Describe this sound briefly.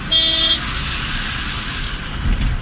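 Steady low rumble of a car driving, heard from inside the cabin.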